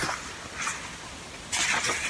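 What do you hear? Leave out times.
A few short, faint rustles of paper as the pages of a hardcover picture book are turned and handled.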